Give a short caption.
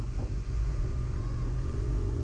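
Kawasaki ZX-6R's inline-four engine running under the rider at low speed, the revs going up and down with the throttle.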